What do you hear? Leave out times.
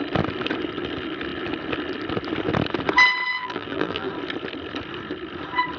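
Mountain bike riding over a snow-covered trail, heard from a camera mounted on the bike or rider: a constant rattling rumble of tyres and frame with frequent sharp knocks over bumps, and wind on the microphone.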